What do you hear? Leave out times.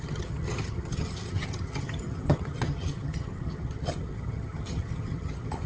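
Thin white packing wrap crinkling and rustling as a leather boot is handled in it.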